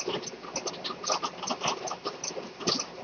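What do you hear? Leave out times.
Dent fusee pocket watch with a detent (chronometer) escapement ticking: a rapid, even run of sharp ticks.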